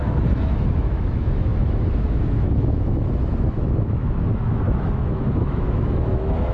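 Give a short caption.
Yamaha MT-09 three-cylinder engine under way, buried in heavy wind rush on the helmet or bike microphone.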